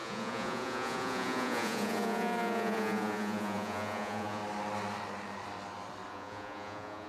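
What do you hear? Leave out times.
Engines and propellers of radio-controlled aerobatic model planes flying together, their pitch constantly rising and falling as they manoeuvre.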